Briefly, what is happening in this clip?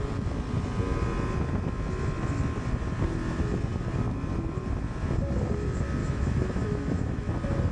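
A 2023 Honda Transalp's 755 cc parallel-twin engine running steadily under way, with wind rushing over the microphone.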